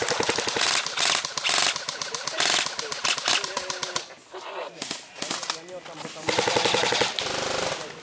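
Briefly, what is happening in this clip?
Airsoft guns firing rapid full-auto bursts during a firefight.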